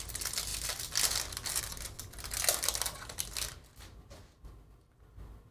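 A foil trading-card pack wrapper crinkling as it is torn open, for about four seconds, then faint handling of the cards.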